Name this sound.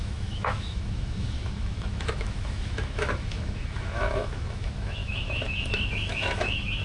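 handling noise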